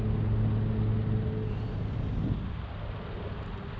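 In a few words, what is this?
outboard motor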